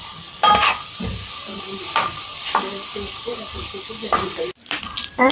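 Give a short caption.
Wooden spoon stirring and scraping diced coconut in a non-stick frying pan.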